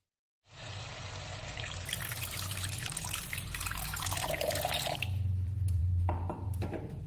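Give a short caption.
Curry paste and water sizzling and bubbling in hot oil in a wok, with a spatula stirring and scraping the pan.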